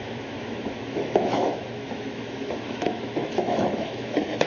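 Stiff cardboard board-game components being handled in their box: printed sheets lifted out, slid and set down, with irregular rustles and knocks and a sharp click near the end.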